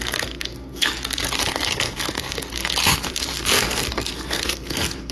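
Foil wrapper of a Pokémon trading-card booster pack crinkling and crackling as it is handled and opened, with a sharp crackle about half a second in.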